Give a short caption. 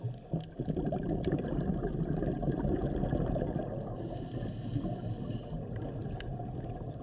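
Scuba diver breathing through a regulator underwater: a thin hiss on each inhalation.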